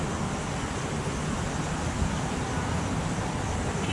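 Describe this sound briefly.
Steady road-traffic noise, mostly a low rumble.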